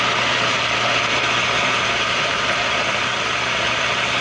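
PYE 39HC shortwave receiver hissing with static from its speaker as the dial is swept across a shortwave band with no station coming in, over a steady low hum.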